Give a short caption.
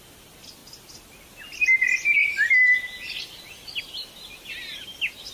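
Small birds chirping and calling.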